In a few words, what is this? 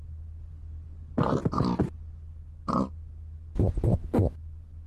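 pig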